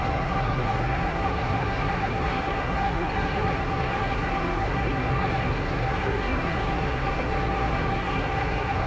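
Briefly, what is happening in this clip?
Parkzone Icon RC seaplane's electric motor and propeller heard from the onboard camera: a loud, steady high whine at nearly constant pitch, over heavy wind rush from flight.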